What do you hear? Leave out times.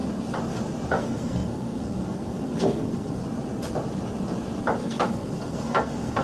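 Chef's knife chopping tomatoes on a cutting board: a few scattered knocks of the blade on the board.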